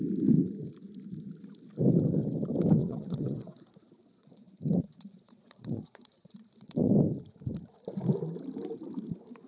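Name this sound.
underwater water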